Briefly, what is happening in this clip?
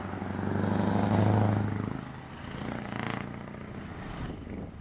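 Scania R-series V8 truck engine running steadily as the truck drives along.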